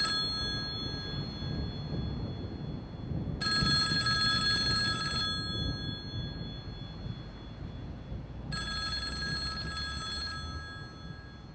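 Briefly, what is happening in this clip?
Telephone ringing.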